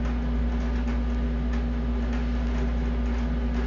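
A steady low background hum with a faint steady tone above it and a few faint light clicks.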